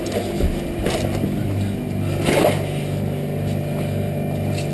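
Steady low hum of running industrial plant machinery, with a slow regular pulsing in its lowest tone, and a single sharp click about two and a half seconds in.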